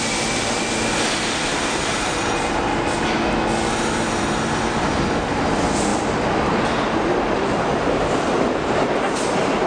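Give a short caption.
New York City subway train pulling out of an underground station.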